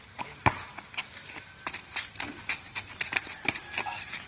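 Sounds of a pickup basketball game on a dirt court: irregular sharp knocks and slaps from the ball being handled and bounced and from players' feet in sandals, the loudest knock under a second in.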